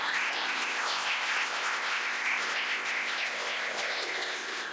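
Theatre audience applauding, a loud, steady clapping that dies down near the end.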